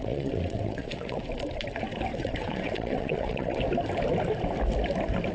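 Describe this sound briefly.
Underwater sound through a GoPro's waterproof housing on a reef dive: a steady dull water rush with scattered crackling clicks.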